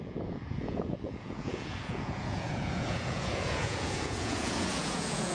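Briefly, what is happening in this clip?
Boeing 737-800 jet airliner passing low by the runway end.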